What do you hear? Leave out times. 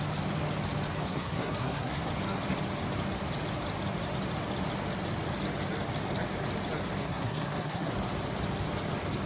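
Old belt-driven compressor or condensing unit running steadily, its motor and cooling fan giving a continuous low hum over a noisy whir.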